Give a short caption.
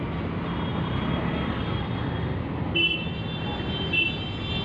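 Busy street traffic: a steady mix of engines and tyres.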